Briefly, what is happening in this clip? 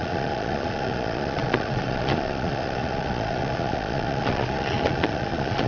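Steady engine and tyre noise inside a car's cabin while driving on a snow-covered road, with a few faint clicks scattered through it.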